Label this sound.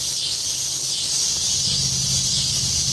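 insects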